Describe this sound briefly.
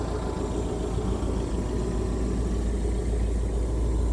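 Hyundai Robex 140LC-7A tracked excavator's diesel engine idling steadily, growing gradually louder.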